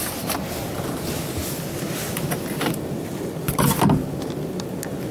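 Plastic trim of a truck-cab dashboard being handled: a few faint clicks, then two loud clunks close together about three and a half seconds in as a plastic storage compartment lid is pulled open, over a steady background hiss.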